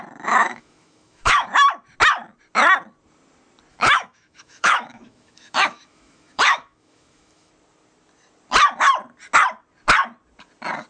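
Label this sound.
dog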